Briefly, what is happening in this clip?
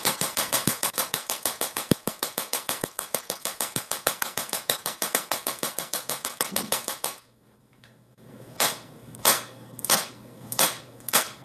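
Homemade Tesla coil firing sparks: loud, sharp snapping discharges.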